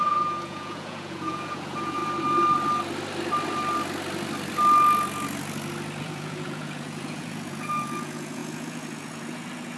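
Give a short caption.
Backup alarm on a delivery vehicle beeping over its running engine.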